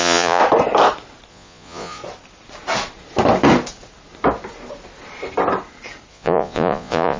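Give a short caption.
Bosch EasySaw 12 cordless saw, used as a jigsaw, running steadily while cutting through an 18 mm glued-laminated pine board.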